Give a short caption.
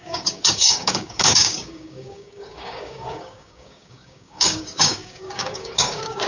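Steel utensils and the wire dishwasher racks clinking and rattling as they are handled, in three short clusters of sharp clicks with quiet gaps between.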